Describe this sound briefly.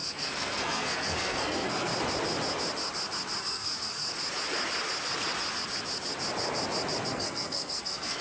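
A steady, fast-pulsing chorus of cicadas.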